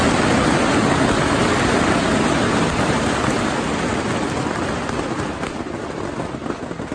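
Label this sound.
firecrackers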